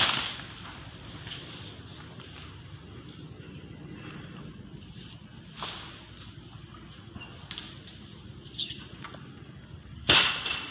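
Insects shrilling steadily on one high pitch, with a few sharp clicks and a louder burst of rustling noise near the end.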